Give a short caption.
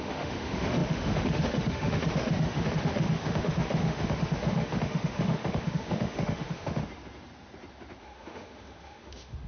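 London Underground S8 stock train passing close by at speed, its wheels clattering rapidly over the rails.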